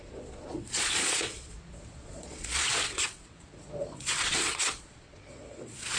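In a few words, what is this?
rustling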